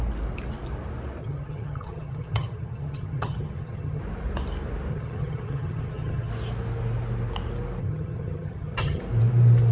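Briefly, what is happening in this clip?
Eating fried rice: a spoon clicks and clinks against a plate now and then, with chewing.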